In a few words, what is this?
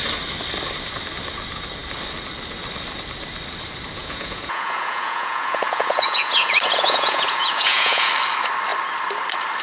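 birds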